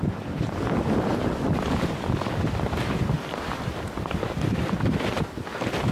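Gusty storm wind blowing snow and buffeting the microphone, a low, uneven rushing noise that swells and drops with each gust.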